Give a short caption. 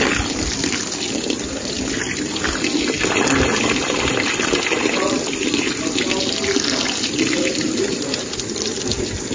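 Water from a garden hose pouring and splashing into a plastic tub of cloth napkins to rinse them, a steady running gush.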